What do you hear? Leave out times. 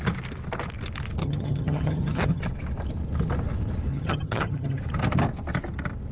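A wet cast net being shaken out over a fiberglass boat deck: irregular taps and clicks of the net's lead line and dropping shrimp, over a steady low rumble.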